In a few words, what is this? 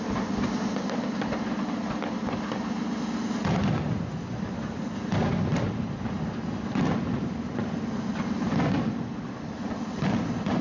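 fireworks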